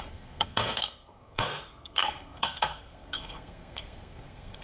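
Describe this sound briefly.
Irregular sharp metal clinks and knocks, about fifteen of them with short pauses between, from the cracked hardened-steel ABUS 83/80 padlock and its shackle being handled.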